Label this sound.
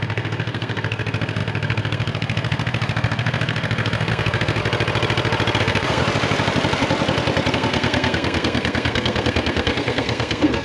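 tractor engine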